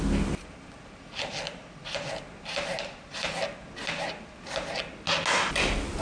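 Small paring knife cutting radishes on a plastic cutting board: a dozen or so quick crisp taps as the blade goes through the radish onto the board, the loudest about five seconds in.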